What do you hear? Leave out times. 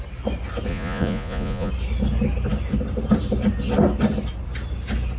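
Hand tools clicking, knocking and scraping on a metal engine control module case as it is pried and unscrewed on a workbench: scattered sharp clicks at an uneven pace.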